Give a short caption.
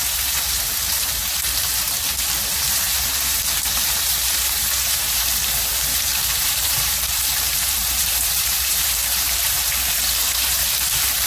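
Cubes of firm tofu pan-frying in oil, a steady sizzle.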